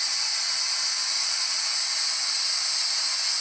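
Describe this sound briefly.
Compressed-air abrasive jet from a nozzle blasting powdery grit onto a clamped metal test plate in an erosion/wear test rig: a steady, high-pitched hiss.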